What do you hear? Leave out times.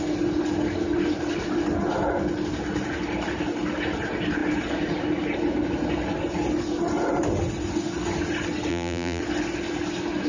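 GZP4080 CNC plate drilling machine cutting a plate under coolant spray: a steady spindle hum with a continuous coolant hiss.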